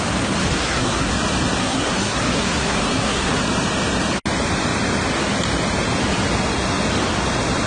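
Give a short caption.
Steady rushing roar of a fast, muddy flash-flood torrent.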